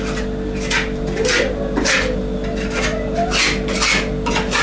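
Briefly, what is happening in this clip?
A mason's trowel scraping and knocking on brick and mortar in short strokes, laying bricks on a stove.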